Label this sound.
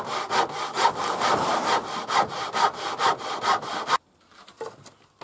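handsaw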